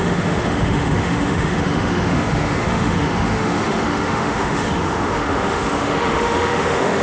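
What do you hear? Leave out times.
World WD102 Pro rice combine harvester's engine running steadily at a standstill, an even mechanical hum with several steady tones.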